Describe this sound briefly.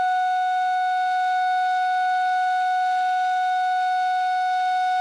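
Volunteer fire brigade alarm siren on a mast, sounding loudly.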